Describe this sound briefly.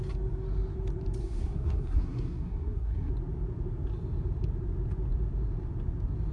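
Car interior road and engine noise while driving.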